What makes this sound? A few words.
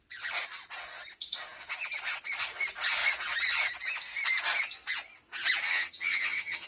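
animal chirps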